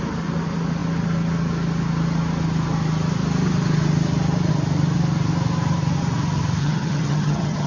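Steady low drone of a running engine, with a thin steady high tone above it; it grows slightly louder midway.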